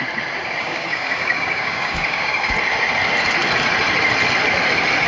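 Steady running whir of an H0-scale model train heard from a camera riding on it: the motor and the wheels on the layout's track, with two faint clicks a little past halfway.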